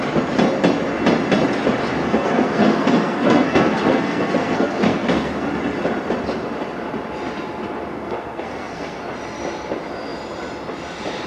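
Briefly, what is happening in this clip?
Red JR West 103 series electric train passing over a level crossing, its wheels clattering rhythmically over the rail joints.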